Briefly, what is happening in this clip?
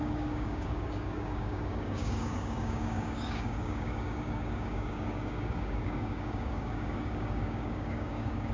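Stationary Intercity 125 (HST) train's steady idling hum, heard from inside a coach vestibule.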